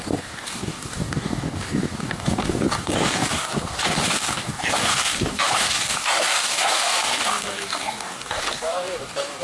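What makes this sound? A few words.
fish splashing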